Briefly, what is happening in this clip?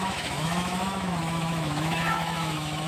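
Homemade engine-driven table circular saw running steadily while its blade rips through a trembesi log.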